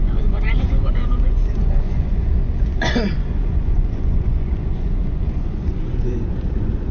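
Steady low rumble of a moving car heard from inside the cabin: engine and road noise. A person's short laugh cuts through about three seconds in.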